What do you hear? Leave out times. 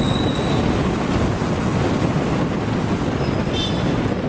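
Steady engine, tyre and wind noise of a motorbike ride on an unpaved town road, with other motor scooters and cars passing in traffic.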